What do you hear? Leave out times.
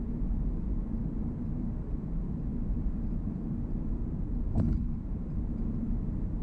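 Car road noise heard inside the cabin at highway speed: a steady low rumble of tyres and engine.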